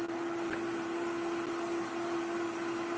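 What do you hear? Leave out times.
Vitamix blender motor running steadily, blending rice, dates and walnuts with water.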